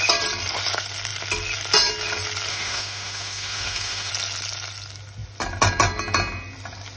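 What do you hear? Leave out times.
Dried peppers and red paste sizzling as they fry in oil in a stainless steel pot, with a metal spatula and spoon scraping and knocking against the pot as they are stirred.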